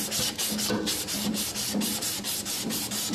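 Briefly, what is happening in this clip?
A strip of emery cloth pulled back and forth around the rusty steel shaft of a Hartzell vaneaxial fan, rasping in quick, even strokes as it scrubs rust off the shaft.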